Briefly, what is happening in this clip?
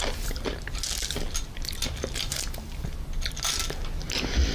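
Tortilla chips dipped in guacamole and salsa being bitten and chewed close to the microphone: runs of crisp crunching.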